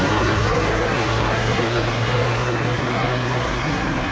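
Bus engine running as the bus drives away, a steady low hum under road noise that slowly fades.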